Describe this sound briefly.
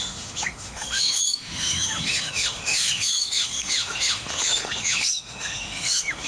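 A dense chorus of many birds calling, quick chirps and squawks overlapping without a break.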